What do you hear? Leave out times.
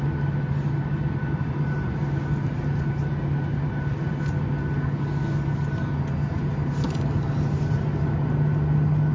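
Cabin noise inside a Ryanair Boeing 737 on the ground: a steady low drone with a thin, faint high whine above it.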